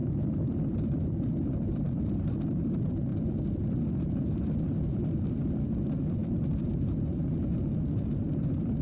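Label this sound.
jet engine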